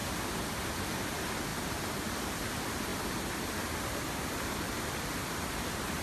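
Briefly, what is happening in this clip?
Iguaçu Falls plunging close by.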